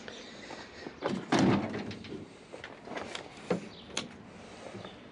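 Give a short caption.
A van's rear door being unlatched and swung open.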